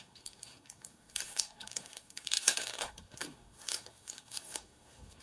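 Packaging crinkling and rustling in irregular bursts, with light taps, as small paper items are unwrapped and handled.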